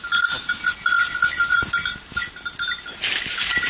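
Small bell on a woodcock-hunting dog's collar jingling in short, irregular strokes as the dog works through the cover. Near the end it gives way to a rustling of dry bracken and brush.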